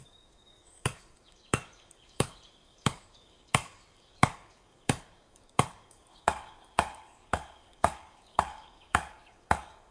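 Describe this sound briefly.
Wood being chopped with a bladed tool.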